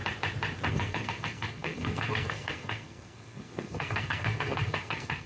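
Treadle spinning wheel running as flax is spun, giving a faint, rapid, even ticking from its moving parts. The ticking breaks off about halfway through, picks up again briefly, and stops about a second before the end.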